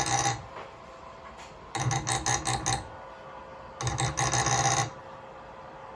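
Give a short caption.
Stepper motor turning the turntable in short moves.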